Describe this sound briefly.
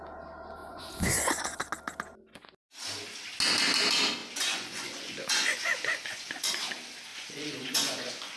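A metal spatula stirs and scrapes in a metal kadhai (wok), clattering repeatedly against the pan.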